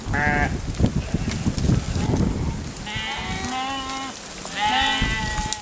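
A large flock of sheep bleating: one short bleat about half a second in, then several overlapping bleats from about three seconds in and again near the end. Underneath is the shuffling patter of many hooves on a dirt track.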